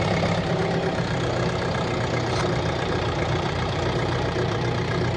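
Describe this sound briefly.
Agriso 40 hp tractor's diesel engine running steadily.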